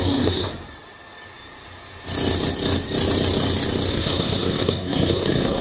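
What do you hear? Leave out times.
Jackhammer breaking up a concrete floor, hammering continuously.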